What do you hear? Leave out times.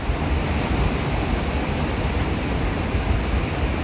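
Heavy rain pouring down as a thunderstorm breaks, an even, steady hiss.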